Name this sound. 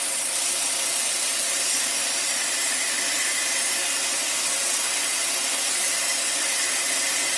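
bandsaw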